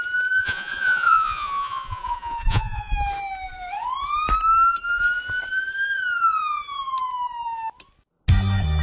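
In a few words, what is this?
siren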